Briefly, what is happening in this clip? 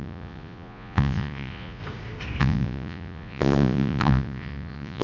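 Starmine fireworks.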